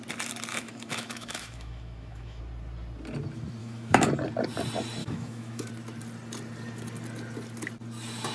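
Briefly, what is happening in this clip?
Kitchen knife chopping vegetables on a cutting board.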